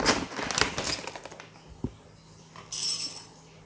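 Whole coffee beans clattering as they are scooped from a bag and tipped into a small metal dosing cup: a rattle of beans against metal in the first second and a half, a single click about two seconds in, and a short rustle about three seconds in.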